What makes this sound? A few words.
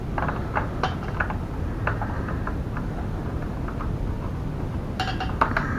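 wire handling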